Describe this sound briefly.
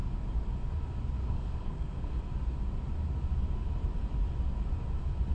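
Cabin noise inside an E6 series Shinkansen cruising at about 300 km/h: a steady low rumble of the running gear and air rush.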